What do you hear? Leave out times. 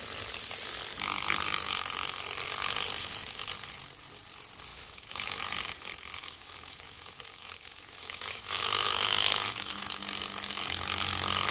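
Male silkworm moth fluttering its wings rapidly against a paper towel: a fast, papery ratcheting flutter.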